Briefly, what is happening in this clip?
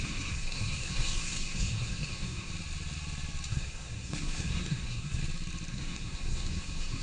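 Kawasaki Z250FI motorcycle's parallel-twin engine running as the bike is ridden along, heard from the rider's seat, the engine note rising and falling with the throttle.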